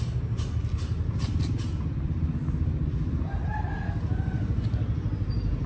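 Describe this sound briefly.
Steady low engine or machine drone with scattered sharp clicks and taps over it, and a few short high chirps.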